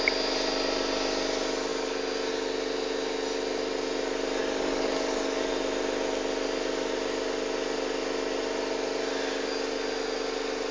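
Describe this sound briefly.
Miele Grandiosa washing machine spinning a load of towels and a bath mat at high speed in its final 1500 rpm spin: a steady motor whine over a rushing hum.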